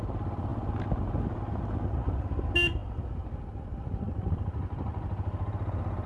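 Motorcycle engine running steadily at low speed on a gravel lane, with one short horn beep about two and a half seconds in.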